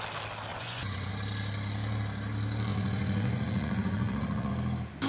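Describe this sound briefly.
Engine of a Ural six-wheel truck carrying a BM-21 Grad rocket launcher, running steadily as the truck drives over rough ground.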